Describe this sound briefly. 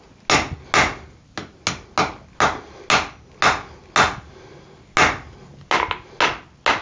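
Hand hammer striking red-hot wrought iron on a steel anvil.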